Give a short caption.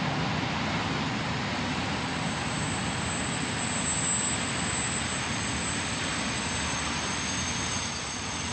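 Freight train wagons rolling past on the rails, a steady rumble and rattle.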